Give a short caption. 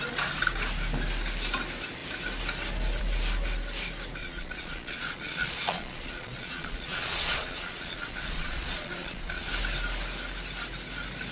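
Wire hand whisk stirring a semolina and milk pudding mixture in a pot on the heat, a continuous scraping and rubbing against the pot as the mixture is kept moving until it boils and thickens.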